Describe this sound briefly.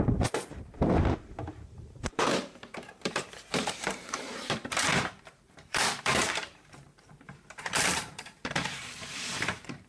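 Plastic toy carrying-case playset being unlatched and unfolded by hand: a string of hollow plastic knocks, clicks and clatters as its halves and parts swing open and are set down on the table.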